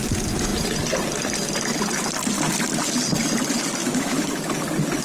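Water lapping and trickling against a boat hull, with a few light clicks and knocks scattered through.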